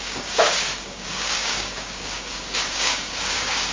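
A thin stream of tap water running into a sink, with a few louder splashes as a kitten paws at it, the sharpest about half a second in and another around three seconds.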